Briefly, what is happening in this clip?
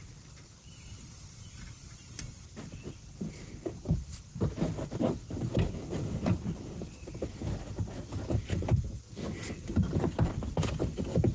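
Scattered light clicks and knocks from hands handling a car speaker and its plugged-in wiring.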